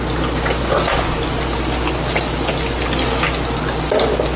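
A hand rubbing seasoning into the skin of a raw whole chicken: faint, wet squishing, with a few sharper slaps, the loudest just after four seconds in and another about a second in.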